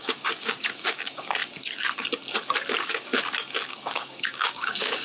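Close-miked chewing of a mouthful of spicy mixed cold noodles with young-radish kimchi: quick wet crunches and smacks, several a second.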